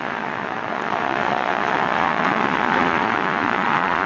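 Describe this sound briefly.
Tesla Model S electric car rolling slowly forward with nobody inside, driving itself under its Summon feature.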